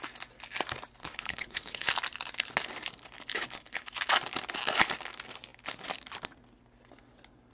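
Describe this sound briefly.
Foil trading-card pack wrappers crinkling and tearing as packs are handled and opened, in irregular bursts with short pauses between them.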